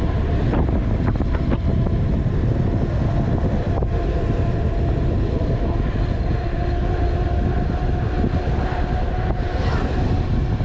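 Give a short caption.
Wind buffeting the camera microphone and tyre noise from a mountain bike coasting fast down a paved road, with a steady hum running underneath.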